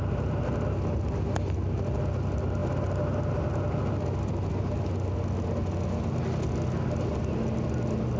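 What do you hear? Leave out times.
City bus running along the road, heard from inside the cabin: a steady low engine drone with road noise.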